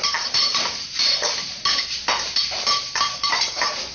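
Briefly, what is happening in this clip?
Small stainless steel pots, bowls and a spoon clinking and clattering as they are handled and knocked together.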